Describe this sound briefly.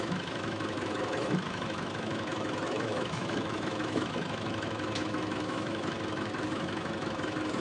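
Caterpillar backhoe's diesel engine running steadily, its note dipping and rising again and again as the hoe arm works.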